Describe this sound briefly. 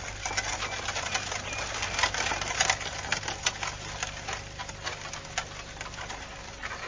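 Horse-drawn wooden farm cart on a paved road: the horse's hooves clop and the cart rattles along in a steady run of irregular clicks and knocks.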